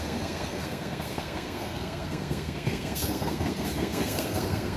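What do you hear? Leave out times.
Freight cars of a Norfolk Southern train (boxcars, tank cars and covered hoppers) rolling steadily past: a continuous rumble with the wheels clacking over the rail joints and brief high wheel squeals now and then.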